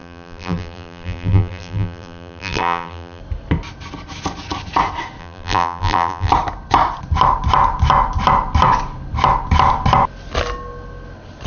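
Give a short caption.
Kitchen knife chopping cucumber on a wooden cutting board: a few single cuts.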